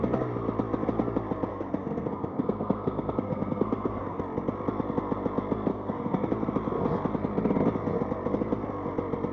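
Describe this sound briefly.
Suzuki enduro motorcycle engine revving hard.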